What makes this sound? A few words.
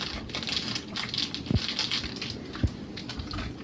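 wrapper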